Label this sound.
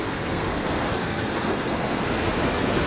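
ocean waves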